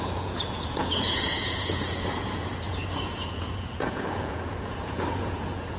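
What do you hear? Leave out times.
Tennis balls struck by rackets in a rally on an indoor hard court.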